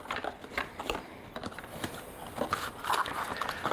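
Cardboard box of a Shimano Ultegra cassette being opened and its plastic packaging tray pulled out and handled: crinkling and rustling with a string of sharp clicks, loudest about three seconds in.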